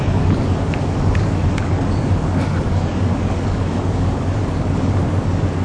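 Steady outdoor background noise: an even hiss with a low hum underneath, and a few faint short high chirps or ticks in the first two seconds.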